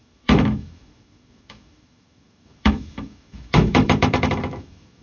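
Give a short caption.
Vanity cupboard door knocking against its frame as a cat paws it open and lets it swing back.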